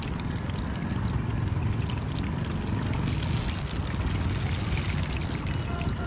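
Hot oil sizzling in a wok as battered tomato pieces deep-fry, a steady hiss that thickens about three seconds in, over a constant low rumble.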